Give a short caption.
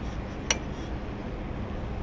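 Steady low rumble of wind and road noise on a moving bike ride.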